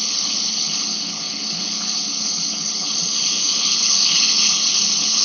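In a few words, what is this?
dental laser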